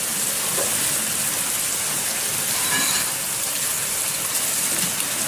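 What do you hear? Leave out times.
Pork pieces sizzling in a thick, bubbling sauce in a frying pan over a gas burner, a steady hiss as the sauce reduces to a glaze. Now and then metal tongs click lightly as they turn the meat.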